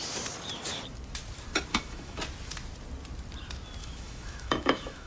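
A few sharp clinks and knocks of china as a ceramic casserole dish and its lid are handled on a wooden table. The loudest knock comes near the end, over a faint low room hum.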